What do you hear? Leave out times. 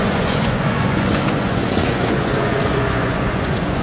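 Steady low outdoor hum of distant traffic, with a few faint clicks.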